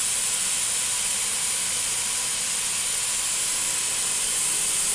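Steady, unchanging high hiss with no other sounds.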